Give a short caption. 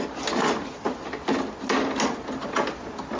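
Irregular clicks, knocks and rattles from the handle clamps of a Bosch Rotak 34-13 lawnmower as they are worked and fastened by hand.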